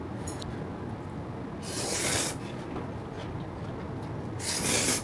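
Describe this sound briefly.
A person slurping instant ramen noodles in about six short bursts, with a few faint ticks between them.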